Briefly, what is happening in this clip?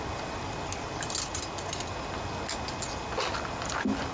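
Small metal hand tools clicking and clinking on a Honda GC160's overhead-valve rocker arm and adjuster lock nut while the intake valve clearance is set.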